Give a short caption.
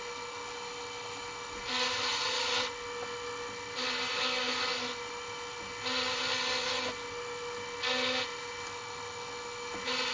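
Milling machine running with a steady hum while cutting a steel part.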